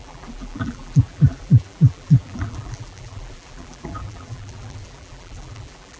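Underwater sound picked up by a diving camera: faint scattered clicking, and about a second in, a quick run of five low thumps, each dropping in pitch, roughly three a second.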